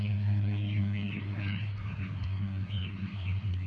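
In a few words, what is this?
songbird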